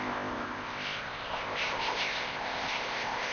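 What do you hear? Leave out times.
A Fokker 50's twin turboprop engines at takeoff power as it lifts off and climbs.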